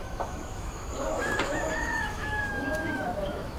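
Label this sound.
rooster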